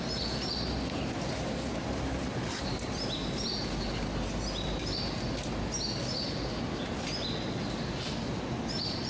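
A small bird calling over and over, short high notes that step up in pitch, about once a second, over a steady outdoor background hum.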